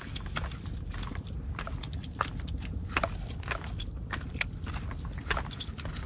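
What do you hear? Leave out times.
Steady low wind rumble on the microphone with a string of sharp, irregular clicks.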